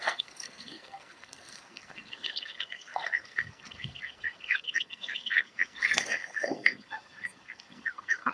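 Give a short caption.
Flock of ducks quacking and chattering in quick runs of calls.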